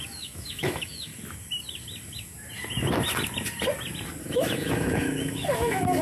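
Chickens peeping and clucking: a quick, steady run of short high chirps, with lower clucking in the second half and a few soft knocks.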